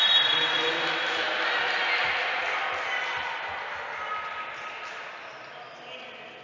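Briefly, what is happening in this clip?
Sports hall sounds of a wheelchair basketball game.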